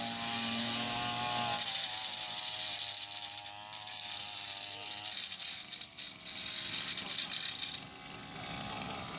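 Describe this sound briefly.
Two-stroke brush cutter engine running at high revs, its pitch rising and falling as the throttle is worked.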